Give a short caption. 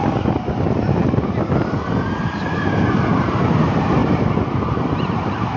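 Several police van sirens sounding at once, a fast yelp overlapping slower rising-and-falling wails, over engine and tyre noise.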